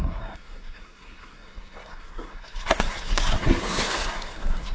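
A hooked salmon thrashing at the surface of a shallow river: a burst of splashing starts about three seconds in and lasts a couple of seconds.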